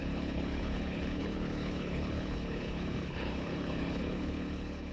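Honda CRF300L dual-sport motorcycle's single-cylinder engine running at a steady pace while riding off-road, starting to fade out at the very end.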